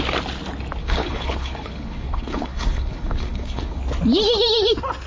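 Redfin perch thrashing and splashing at the water's surface as it is landed beside a rock, with scattered splashes and knocks. About four seconds in, a loud wavering cry.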